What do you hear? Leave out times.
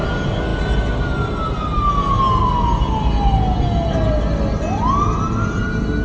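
A wailing siren that climbs quickly.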